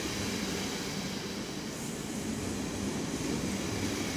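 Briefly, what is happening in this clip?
Benelux passenger train departing, its coaches rolling past close by with a steady rumble of wheels on rail.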